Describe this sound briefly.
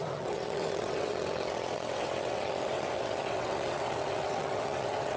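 Small engine of a homemade go-kart running steadily while the kart is driven along a road.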